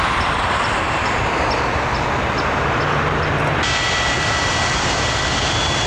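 Boeing 727's three rear-mounted Pratt & Whitney JT8D jet engines running loud and steady on the runway, a dense rushing roar. From about four seconds in, a high whine sits over it.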